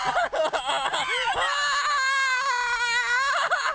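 A high-pitched voice crying out: a few short rising-and-falling cries, then one long held wail from about one and a half seconds in.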